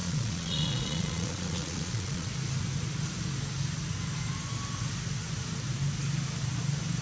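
Steady low rumble, with a brief high chirp about a second in.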